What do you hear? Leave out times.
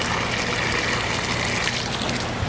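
Cloudy maceration water poured in a steady stream from a plastic five-gallon bucket, splashing into a hole in the ground as the bucket is emptied.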